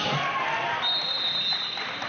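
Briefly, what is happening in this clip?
Live gym sound of a basketball game: players' and spectators' voices and shouts, with a ball bouncing and shoes on the hardwood court.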